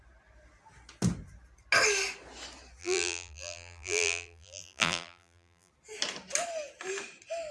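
A heavy thud of a child landing on the floor after jumping down from a raised surface, followed by the boy's voice and a sharp knock about halfway through.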